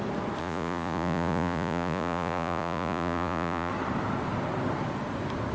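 Jet engine noise from a Boeing C-17 Globemaster III's four turbofans as the transport flies overhead: a steady, even rumble with no distinct tones.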